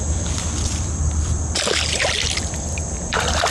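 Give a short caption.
Water sloshing and splashing as a largemouth bass is let back into the creek.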